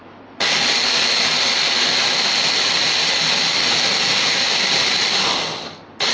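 Electric hand blender in its chopper bowl running at full speed, blending mango chunks and yogurt, with a steady high whine. It switches on about half a second in, winds down near the end, and is switched straight back on.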